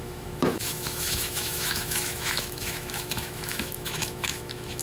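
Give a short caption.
Silicone spatula stirring a wet mix of mashed banana, melted butter and brown sugar in a bowl, with small scattered clicks and scrapes against the bowl.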